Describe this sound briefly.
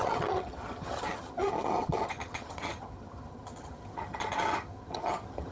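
Clatter and rustling of things handled on a workbench as a spiral-bound notebook is moved into place.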